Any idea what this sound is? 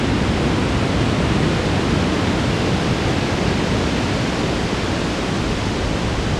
Soundscapes > Other
Puerto ventanas mar y termoelectricas
360 degrees soundscape of Puerto Ventanas, next to the sea with a thermoelectric plant.
america, Chile, field, Machinery, recording, Sea, south, Valparaiso